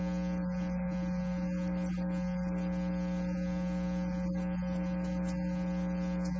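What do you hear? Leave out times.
Steady electrical hum: a low buzzing tone with several higher steady tones stacked above it, unchanging.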